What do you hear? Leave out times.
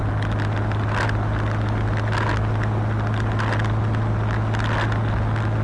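A car driving at a steady speed: a constant low engine drone under heavy, rough wind rumble on the microphone.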